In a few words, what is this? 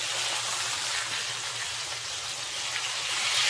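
frying pan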